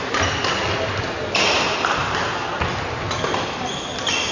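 Badminton rally: rackets striking the shuttlecock with several sharp smacks, and court shoes giving short high squeaks on the hall floor as the players move.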